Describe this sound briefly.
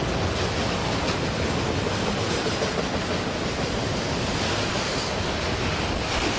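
Loaded autorack freight cars rolling past: a steady, loud rumble of steel wheels on rail, with the clack of wheels passing over rail joints now and then.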